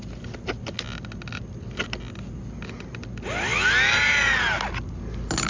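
Clicks and ticks as a KitchenAid refrigerator's ice auger motor is worked by hand with a wrench, then, a little past halfway, a whirring gear whine lasting about a second and a half that rises and falls in pitch as the motor's freed-up gear train spins. A few sharp clicks near the end.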